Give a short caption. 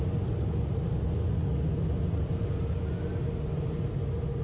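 Automatic car wash air-dryer blowers running, a loud, steady rushing rumble with a steady fan tone, heard from inside the car as it passes through the drying stage.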